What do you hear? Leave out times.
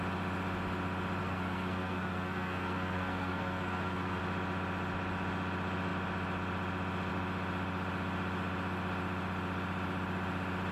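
Big farm tractor diesel engines running at a steady speed, an even deep hum that barely changes.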